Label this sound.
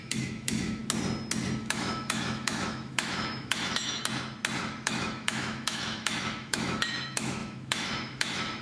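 hammer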